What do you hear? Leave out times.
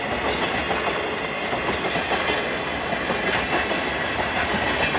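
Freight train of tank cars rolling past, wheels clicking steadily over rail joints.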